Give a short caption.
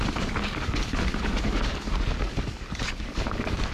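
Mountain bike descending a rough, wet dirt trail, heard from a mounted action camera: a continuous rumble of wind and tyres with frequent rattles and knocks from the bike over bumps and roots.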